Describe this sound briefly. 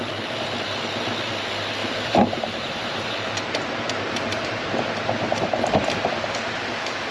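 Riding noise from a 20-inch folding minivelo: wind on the camera microphone and tyres rolling on tarmac.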